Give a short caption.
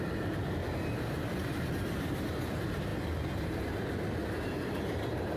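Freight cars (boxcars, covered hoppers and tank cars) rolling past: a steady rumble and clatter of steel wheels on the rails.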